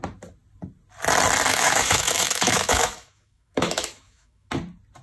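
A pile of noodles being crushed underfoot: a dense crunching and crackling for about two seconds starting a second in, then a few short, separate crackles.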